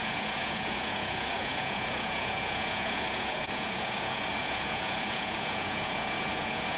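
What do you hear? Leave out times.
London's Air Ambulance MD 902 Explorer helicopter running on the ground with its rotor turning, ready for take-off. Its turbines give a steady high whine over a loud, even rush of rotor and engine noise.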